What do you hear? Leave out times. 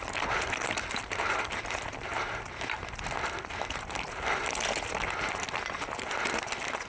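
Unicycle rolling down a rocky, grassy slope: a steady crackle of the tyre over stones, with several sharp knocks.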